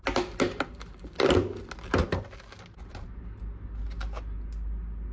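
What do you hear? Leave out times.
Kitchen handling sounds: a glass butter dish and a plastic food container knocked and set down on a granite countertop.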